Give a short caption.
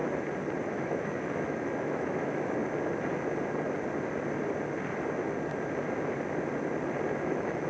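Steady rush of air over the Eachine Razor glider's onboard camera in flight, an even unchanging noise with a faint steady high whine running through it.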